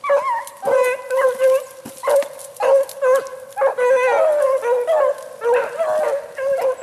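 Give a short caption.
Rabbit-hunting hounds baying in a long run of repeated calls.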